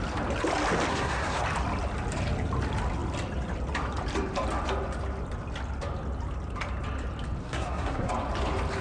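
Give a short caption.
Water sloshing and gurgling beneath a metal grate, rising and falling in uneven surges.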